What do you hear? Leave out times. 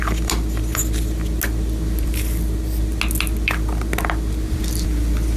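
Small plastic containers and bottles being handled and opened: scattered clicks, taps and light rustles.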